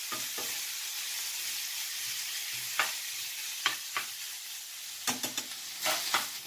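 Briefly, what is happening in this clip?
Ground beef sizzling steadily as it fries in a frying pan, with a metal spoon scraping and knocking against the pan in irregular clicks as the meat is stirred and broken up.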